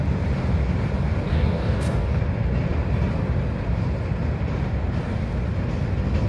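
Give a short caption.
Freight train of loaded coal hopper cars rolling across a steel girder bridge.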